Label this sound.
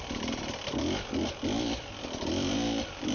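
motorcycle engine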